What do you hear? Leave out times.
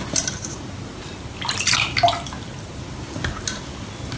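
Wet quince halves being lifted out of a bowl of lemon water and set down one by one in a pot: water dripping and splashing, and soft wet knocks as each piece lands on the peels, at irregular intervals.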